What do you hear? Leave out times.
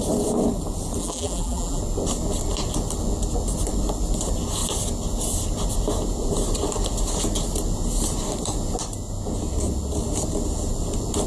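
Origami paper being folded and creased by hand on a wooden tabletop: irregular small crinkles, crackles and taps as the fingers press and smooth the folds.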